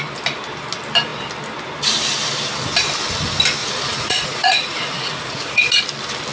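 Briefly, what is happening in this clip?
Marinated beef strips scraped with a wooden spatula from a ceramic bowl into a hot stainless-steel pan with oil.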